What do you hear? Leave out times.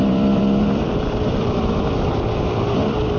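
1992 Kawasaki KX250's single-cylinder two-stroke engine running under way, its pitch wavering with the throttle.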